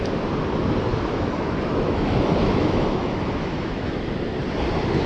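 Surf breaking and washing up a beach: a steady rushing noise of waves, with some wind on the microphone.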